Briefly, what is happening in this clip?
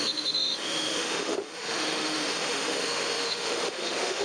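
Quadcopter's electric motors and propellers running up close: a loud buzzing whine with rushing air, its pitch repeatedly rising and falling as the throttle changes in flight.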